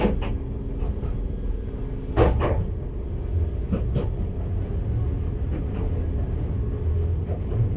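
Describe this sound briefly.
Enoden electric train running on the line.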